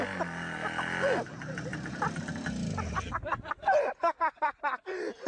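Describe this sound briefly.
A motor engine running.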